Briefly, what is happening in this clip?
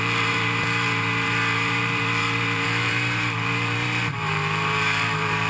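Burnout car's engine held at high revs while the rear tyres spin in a burnout, loud and continuous.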